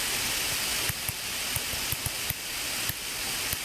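Steady hiss with about eight light, sharp taps scattered through the middle and later part, a stylus tapping on a tablet screen while writing.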